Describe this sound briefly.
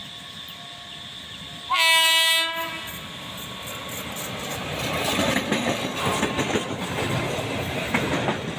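Diesel-hauled container freight train.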